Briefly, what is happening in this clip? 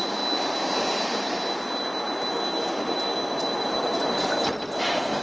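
The rail car of Genoa's Via Balbi–Castello public lift running along its curved track, a steady rolling noise with a thin high whine held throughout.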